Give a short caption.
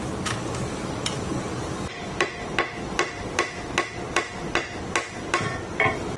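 A hammer striking the metal end housing of an old generator.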